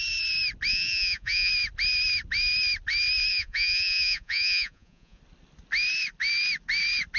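Mouth-blown fox whistle calling foxes in: a string of loud, high squeals, each rising at the start then holding, the first the longest. About four and a half seconds in it pauses briefly, then starts again with shorter, quicker squeals.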